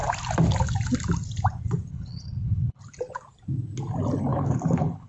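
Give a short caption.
Water sloshing and dripping around a wire-mesh fish trap being handled at the water's surface.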